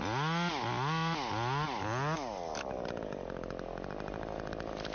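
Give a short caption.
Stihl top-handle chainsaw idling steadily.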